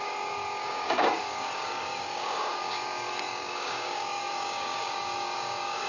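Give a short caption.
Small electric fuel pump running steadily with a thin whine while it fills an RC jet's fuel tanks.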